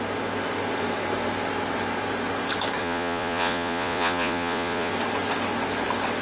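A wire whisk stirring soup in a stainless steel saucepan: a few light clicks and scrapes against the pot from about two and a half seconds in, then quick, faint, regular ticks of whisking. A steady hum lies under it.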